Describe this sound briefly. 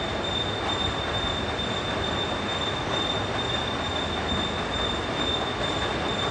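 A 150-ton hydraulic rubber moulding press running: a steady mechanical rushing noise with a constant high-pitched whine held over it.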